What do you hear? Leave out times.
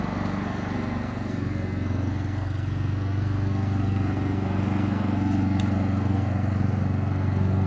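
Honda IZY HRG 466 SK petrol walk-behind lawn mower running steadily while cutting grass.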